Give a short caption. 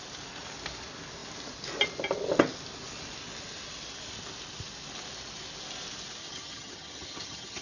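Wagyu steak strips sizzling steadily on a hot gas grill's grate. Metal tongs click against the grate now and then as the pieces are turned.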